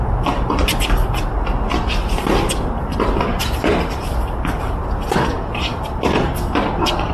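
Shoes shuffling and scuffing on a tennis court, with sharp tennis-ball impacts from bounces or racket hits. The three loudest come about a second and a half apart, midway through.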